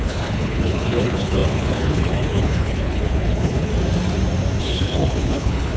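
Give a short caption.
Street ambience: a steady low rumble of traffic with indistinct murmur of people's voices.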